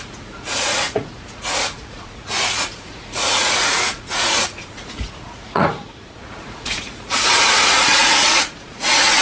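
Aerosol can of spray adhesive hissing in about eight separate bursts, short at first, then two longer sprays near the end. A single sharp knock about five and a half seconds in is the loudest sound.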